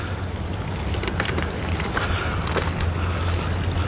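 Outdoor wind buffeting the camera microphone as a steady low rumble, with faint crunches of footsteps on loose stones and gravel.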